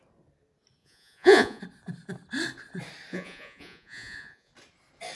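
A person laughing in a run of short repeated pulses, starting about a second in. After a brief pause, more laughter comes near the end.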